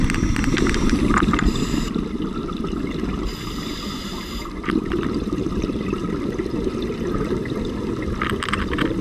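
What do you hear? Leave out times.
Muffled underwater sound picked up through a camera housing on a scuba dive: a steady low rumble of water with scattered sharp clicks. Now and then there is a short hissing, gurgling burst of bubbles from a diver's regulator exhaust as they breathe out.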